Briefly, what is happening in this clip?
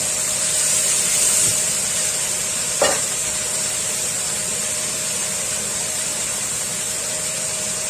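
Beef-wrapped enoki mushroom rolls sizzling steadily in oil in a frying pan, over a steady hum.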